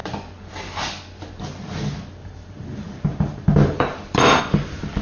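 A smartphone's cardboard retail box being handled and opened on a wooden tabletop: faint rustling, then a few knocks and short scrapes, the sharpest about four seconds in.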